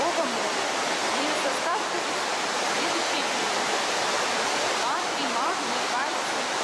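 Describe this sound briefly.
Steady rushing and bubbling of water from a swimming pool's underwater hydromassage jet churning the surface.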